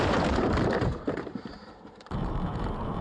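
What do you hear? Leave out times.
Dashcam audio of a car going off the road.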